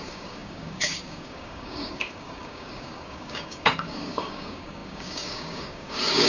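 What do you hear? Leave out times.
A man's short, forceful breaths puffed out while he signs: a few brief puffs.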